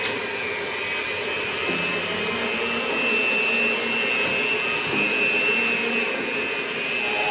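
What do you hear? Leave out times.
Electric hand mixer running steadily, its beaters working bread dough in a bowl, with a constant motor whine.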